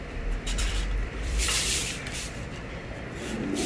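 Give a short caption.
A plastic pattern-drafting curve ruler sliding and being shifted over brown pattern paper, with the paper rustling and a marker drawing along the ruler, in several short strokes.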